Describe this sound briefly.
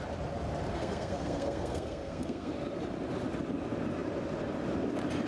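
V3A-93 articulated trams running through a tight curve and over the track junction. The wheels rumble on the rails.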